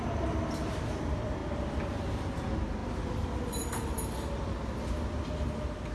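Metro train running, heard from inside the carriage: a steady low rumble with a faint whine that slowly falls in pitch.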